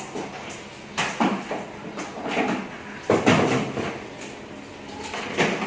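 Kitchen handling noises: a few separate knocks and clatters of utensils and containers being moved about on a tiled counter, spaced a second or two apart.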